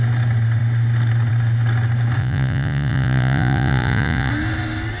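600cc micro sprint car engine running at a steady note, then revving up with a rising pitch from about three seconds in, the sound fading out near the end.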